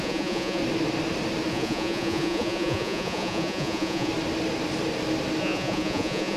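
Wattbike indoor bike flywheels whirring steadily as several riders pedal hard, a loud, even rushing noise with one steady hum running through it.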